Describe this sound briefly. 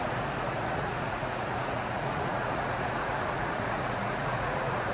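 Steady rush of river water flowing over rocks and small cascades, an even hiss with no breaks.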